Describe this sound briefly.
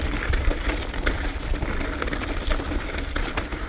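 Trek Remedy full-suspension mountain bike riding down a dirt trail: tyres rolling over the rough surface, with frequent knocks and rattles from bumps and wind rumbling on the microphone.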